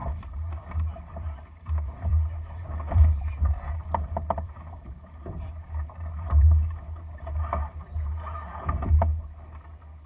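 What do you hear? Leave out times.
Lightning sailing dinghy under way: water splashing and slapping along the hull, over a low, gusty rumble of wind on the microphone. Irregular knocks come throughout.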